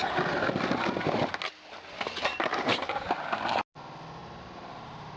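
Skateboard wheels rolling over rough asphalt, with a loud rumble and many sharp clacks and knocks, for about four seconds. It then cuts off suddenly and gives way to a quieter, steady even background noise.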